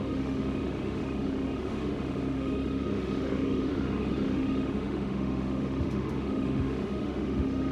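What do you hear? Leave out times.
Kubota B2601 compact tractor's three-cylinder diesel engine running steadily as the tractor drives along, dragging a landscape rake set down at full weight through snow and ice on gravel.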